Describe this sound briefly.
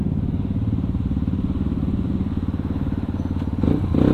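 Yamaha WR155R's single-cylinder engine with an aftermarket racing exhaust running at low speed, creeping through stop-and-go traffic.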